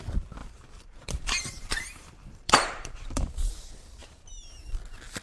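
Latex 260 modelling balloons squeaking and rubbing against each other as a balloon hand is twisted into the pinch twists of a balloon arm, with one loud sharp rub nearly three seconds in and a few short high squeaks a little later.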